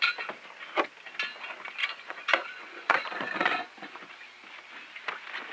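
Knocks, bumps and rustling of gear being handled and stowed in a small boat, with a handful of sharp knocks in the first four seconds and softer rustling after.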